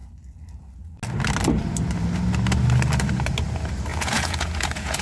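Paper fast-food bag rustling and crinkling as it is handled, starting about a second in, over a low steady hum.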